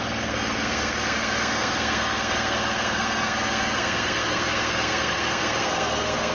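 Engine of an aerial work platform running steadily while the lift raises its basket, its note shifting slightly about three and a half seconds in and again around six.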